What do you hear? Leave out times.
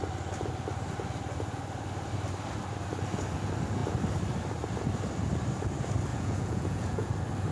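Motorcycle engine running steadily while riding, with a constant drone and a steady whine.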